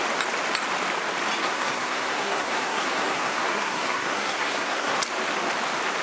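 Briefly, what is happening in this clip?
Shallow stream water running steadily over rocks, an even rushing splash. A few faint knocks stand out now and then.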